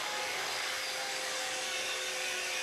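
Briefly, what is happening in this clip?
Track saw starting up and ripping through two clamped layers of half-inch maple plywood along a guide rail.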